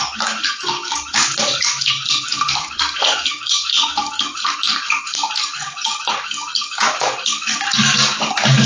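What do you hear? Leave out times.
Water running and splashing steadily, a continuous crackly splashing hiss full of small rapid spatters.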